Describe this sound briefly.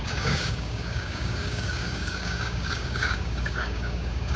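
Dried parsley leaves rustling and crackling as they are scraped up by hand off a metal grill rack.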